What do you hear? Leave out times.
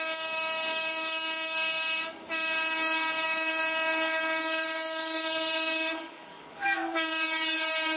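Locomotive air horn sounded in long, steady blasts broken three brief times as a train approaches at speed.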